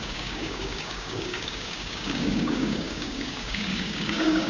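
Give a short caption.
Water from a garden hose spraying steadily onto piglets and the wet concrete floor of their pen, a continuous splashing patter like rain.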